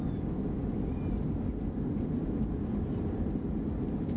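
Steady, loud rumble inside the cabin of a Boeing 737-700 slowing down on the runway after touchdown, with its ground spoilers raised: engine and airflow noise mixed with wheels rolling on the pavement.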